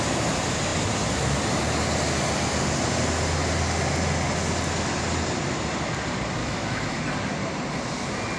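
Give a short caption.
Buses and city street traffic: bus engines pass close by and pull away.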